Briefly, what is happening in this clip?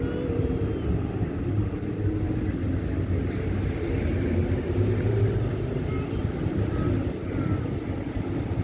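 Steady rushing din of the Bellagio fountain's water jets spraying, mixed with the rumble of street traffic.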